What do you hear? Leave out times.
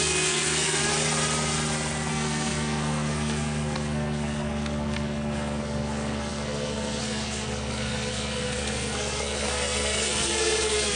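Walkera F210 racing quadcopter flying overhead, its brushless motors whining and wavering up and down in pitch as it maneuvers. A steady low hum runs underneath.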